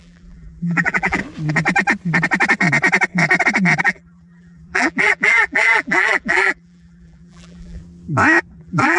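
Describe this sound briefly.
Hen-mallard calls blown on a duck call: a string of about six quacks.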